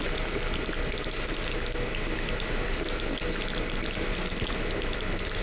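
Thick corn soup being ladled from a glass saucepan into a glass bowl: soft pouring with scattered light clicks of the metal ladle against the glass.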